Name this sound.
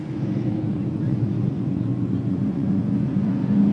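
race car engines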